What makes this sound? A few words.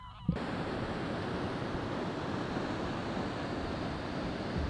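geese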